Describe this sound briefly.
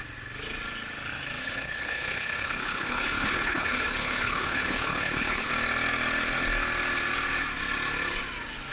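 Polaris ATV engine running under way on a dirt trail, revs rising and falling as it rides.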